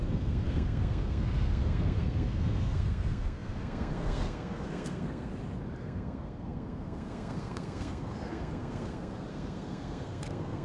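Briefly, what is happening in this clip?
Wind buffeting the microphone over small waves washing onto a sandy shore.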